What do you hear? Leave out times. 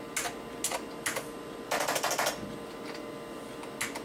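Keystrokes on the Acer 910's keyboard: scattered single key clicks.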